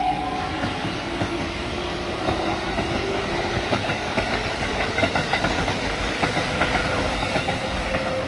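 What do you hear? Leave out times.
Keikyu 1000 series electric train pulling away, its traction motors whining upward in pitch as it gathers speed, with wheels clattering over the rails.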